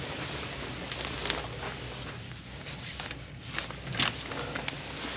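The steady low hum of a ferry's onboard machinery, with a few faint clicks and rustles scattered over it.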